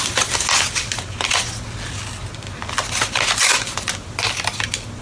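Small plastic lip balm tubes and their packaging being handled: scattered clicks and short crinkly rustles, with a longer, louder rustle about three and a half seconds in.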